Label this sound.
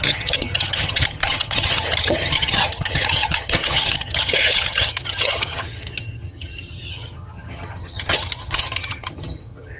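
spoon and bowl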